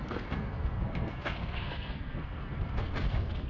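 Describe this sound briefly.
Wind buffeting the action camera's microphone: a loud, uneven low rumble throughout, with scattered brief clicks and knocks over it.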